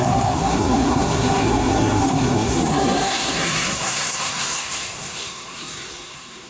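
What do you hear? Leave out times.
Turbocharged 4.6-litre two-valve V8 of a New Edge Mustang GT making a drag-strip pass.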